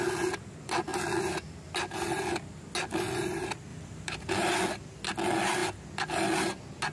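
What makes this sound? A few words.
chainsaw file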